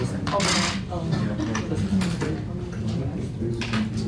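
Indistinct voices talking in the background, with a brief loud noise about half a second in and a couple of smaller clicks later.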